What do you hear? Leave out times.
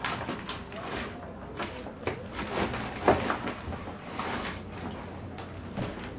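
Paper burger wrappers and cardboard fast-food boxes rustling and crinkling as burgers are unwrapped and handled, with scattered small taps and clicks.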